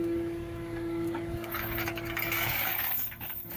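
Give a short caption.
Caterpillar 242D skid steer's diesel engine running steadily under hydraulic work, its pitch drifting a little as the boom moves a steel snow plow hung from a chain.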